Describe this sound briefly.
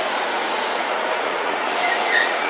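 A JR East E233-3000 series electric commuter train braking into the platform and slowing to a halt, a steady rolling rumble and hiss.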